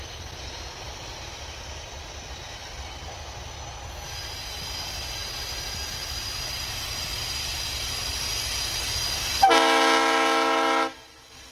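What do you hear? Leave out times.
An approaching diesel freight train makes a steady low rumble.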